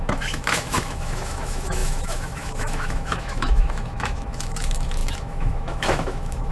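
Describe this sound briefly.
Trading cards and their packaging being handled: scattered light clicks, taps and rustling.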